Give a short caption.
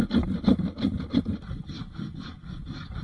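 Hand tools, a card scraper and a hand plane, worked in quick repeated strokes across an oak board, scraping and shaving away the ridges left by the saw cuts.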